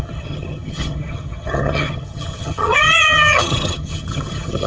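Domestic cat purring softly, then giving one short meow about three seconds in that rises and falls in pitch.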